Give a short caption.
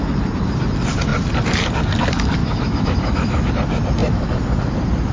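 Outdoor night ambience: a steady low rumble runs throughout, with faint, evenly pulsed high chirping of insects that comes and goes.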